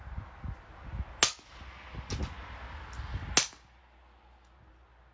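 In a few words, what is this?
pistol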